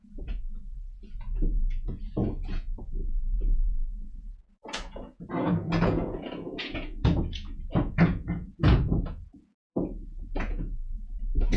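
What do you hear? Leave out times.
A person coming back to a desk and settling into a chair: scattered handling sounds.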